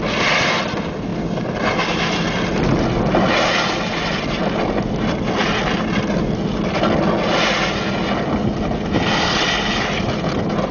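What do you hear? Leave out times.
Mitsubishi L200 pickup driving on a snow-covered road, its engine running under a steady rush of tyre and wind noise.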